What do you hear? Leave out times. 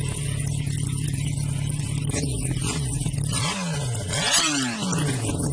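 Yamaha FZ1's inline-four engine running through a Mivv Suono slip-on silencer, holding a steady note.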